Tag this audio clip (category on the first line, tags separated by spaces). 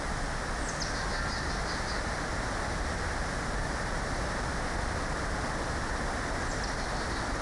Soundscapes > Nature
nature natural-soundscape sound-installation